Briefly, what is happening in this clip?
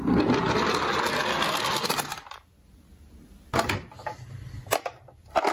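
Hard plastic toy police cars being handled and knocking against each other in a cardboard box.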